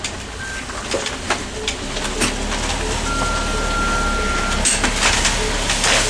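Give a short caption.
Wheeled ambulance stretcher being unloaded and rolled: repeated knocks, clatter and rustling of its frame and load over a low vehicle rumble.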